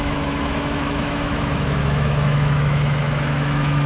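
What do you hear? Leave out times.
A New Holland T7.230 tractor's six-cylinder diesel engine running steadily under load while it pulls a five-furrow plough.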